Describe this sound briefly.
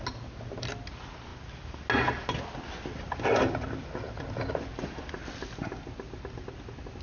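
A ratcheting tap wrench clicking in small irregular strokes as a tap is turned by hand to thread a drilled hole in a metal door latch piece.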